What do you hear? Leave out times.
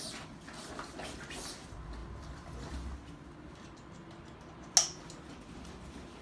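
Stiff waterproof dry-bag material being handled and rolled, rustling and crinkling, with a few short sharp clicks spread through.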